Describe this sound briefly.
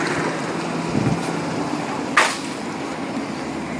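Steady background noise of a car engine running.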